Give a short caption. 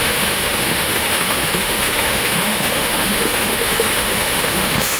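Small stream running through a narrow rock channel.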